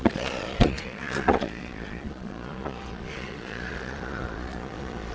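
Wind buffeting the microphone, a steady low rumble, with a few sharp clicks and knocks in the first second and a half, the loudest just under a second in and again about one and a half seconds in.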